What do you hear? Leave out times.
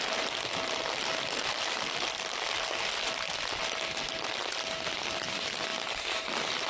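Heavy typhoon rain pattering on an umbrella and the wet ground, an even steady hiss, with a faint steady tone underneath.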